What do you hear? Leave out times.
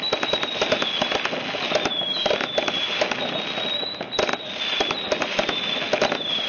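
Fireworks display: a dense, unbroken string of sharp bangs and crackles from exploding firecrackers and aerial shells. A high, wavering whistle keeps coming back over the bangs.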